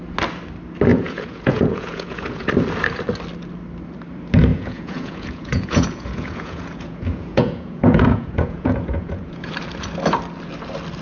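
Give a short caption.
Irregular knocks, clunks and metallic clinks of hand tools and car parts being handled, a dozen or so sharp hits spread unevenly.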